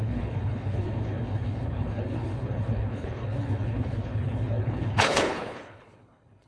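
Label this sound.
gunshot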